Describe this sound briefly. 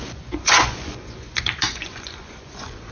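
Fingers pressing and poking into a thick, glossy slime, each press giving a sharp sticky pop.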